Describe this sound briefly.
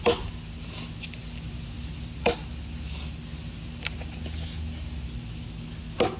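Council Tool Boy's axe, a Dayton-pattern 2.25 lb head on a 28-inch handle, chopping into a box elder log: four sharp chops at uneven intervals, with a few faint ticks between.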